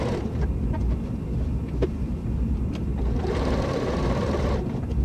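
Domestic sewing machine with a walking foot quilting through a layered pillow top (top, batting and backing). It runs briefly, goes quiet for about three seconds apart from a few light clicks, then runs again for just over a second.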